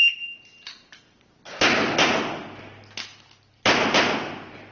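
A shot timer's start beep, then Glock 17 9 mm pistol fire: a quick pair of shots about two seconds in, a short clack during the reload, and a second quick pair about four seconds in. Each shot echoes through the enclosed range.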